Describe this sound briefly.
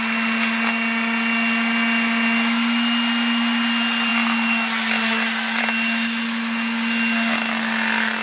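Electric palm sander running steadily with coarse 36-grit paper against the face of a cast-iron brake rotor, a constant motor hum under the scratchy rasp of the paper: the rotor's scored braking surface is being sanded smooth.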